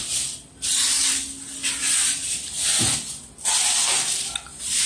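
Plastic bags rustling in about five short, soft bursts as bagged fruit is moved about on a refrigerator shelf.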